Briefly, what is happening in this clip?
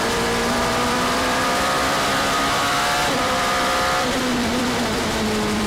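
Racing car engines heard from onboard, pitch climbing in steps through the gears and dropping on downshifts.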